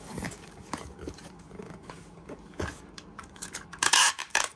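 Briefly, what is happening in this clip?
Cardboard box flaps and plastic wrapping handled with small rustles and knocks.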